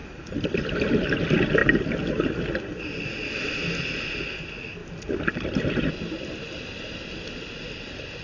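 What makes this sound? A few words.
scuba regulator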